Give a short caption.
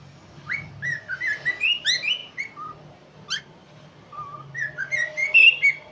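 Cockatiel singing: a stream of short whistled, warbling phrases and chirps.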